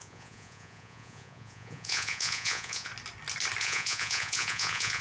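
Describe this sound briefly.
Aerosol spray-paint can being shaken.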